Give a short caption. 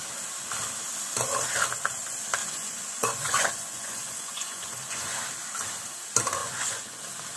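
Small whole crabs stir-frying in a wok, sizzling steadily while a spatula scrapes and knocks against the pan.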